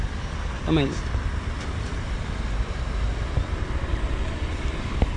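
Steady low outdoor rumble, with one short spoken word about half a second in and a faint click near the end.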